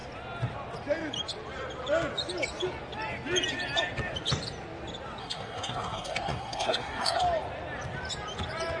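Live basketball court sound: a ball dribbling and sneakers squeaking on the hardwood, with scattered voices of players calling out. The short chirps and knocks repeat irregularly throughout.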